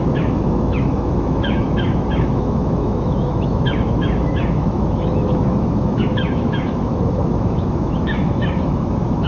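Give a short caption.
Red-bellied woodpecker calling over and over.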